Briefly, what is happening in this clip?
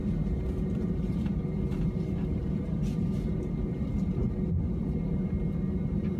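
Airbus A321 cabin noise over the wing while taxiing: the steady low rumble of the engines at idle and the rolling wheels, with a few steady whining tones.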